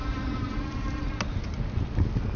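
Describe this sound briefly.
Street traffic heard from a moving e-bike: a motor vehicle running close by over a steady low rumble, with a few sharp knocks.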